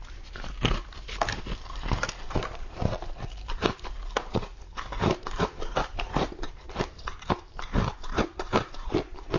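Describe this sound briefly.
Frosted ice chunks crunched and chewed close to a clip-on microphone: a dense, continuous run of sharp cracks and crackles as the ice breaks between the teeth.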